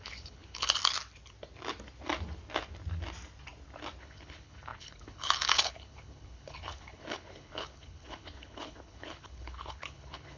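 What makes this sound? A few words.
cucumber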